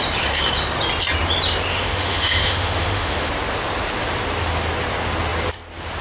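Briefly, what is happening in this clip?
Outdoor woodland ambience.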